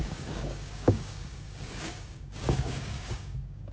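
Rustling of shredded paper packing filler as items are handled in a gift box, with two sharp knocks of plastic being set down or picked up, one at the start and one about a second in.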